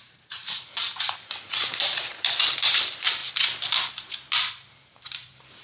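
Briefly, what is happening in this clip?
A hand rubbing briskly through a cat's fur right by the microphone.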